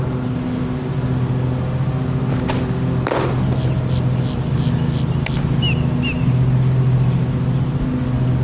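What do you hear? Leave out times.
Baseball smacking into leather gloves during a pitching session.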